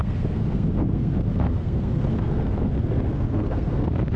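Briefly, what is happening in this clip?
Strong, steady wind buffeting the microphone, a dense low rumble that never lets up.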